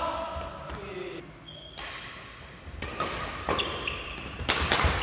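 Badminton rally: sharp racket strikes on the shuttlecock and footfalls on the court, with shoes squeaking briefly on the floor. The hits come thicker in the second half.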